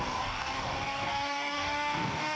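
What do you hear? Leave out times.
Kawasaki ZX-10R's inline-four engine at high revs, heard from an onboard camera with wind rushing over the microphone.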